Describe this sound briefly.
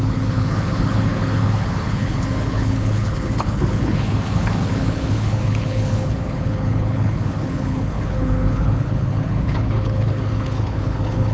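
Caterpillar 335 excavator's diesel engine running continuously under hydraulic load while backfilling.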